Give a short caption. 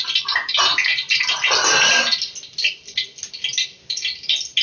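Hot cooking oil sizzling and crackling in an aluminium kadhai after frying pointed gourd.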